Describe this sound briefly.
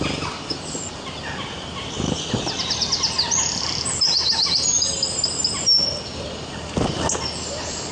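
Birds calling.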